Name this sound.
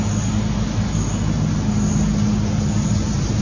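traffic rumble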